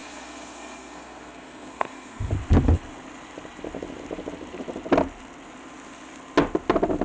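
Kimchi pancake batter sizzling as it is poured into a hot oiled pan, a steady hiss, broken by clusters of knocks against the pan about three, five and seven seconds in.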